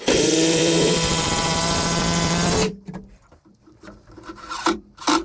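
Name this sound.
cordless drill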